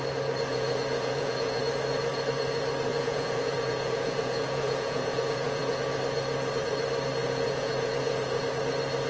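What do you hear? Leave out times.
Metal lathe running and turning a small chamfer on a machined part.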